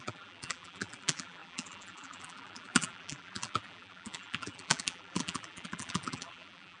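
Typing on a computer keyboard: irregular key clicks as a name is typed, stopping about six and a half seconds in.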